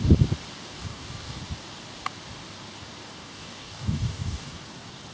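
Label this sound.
microphone rumble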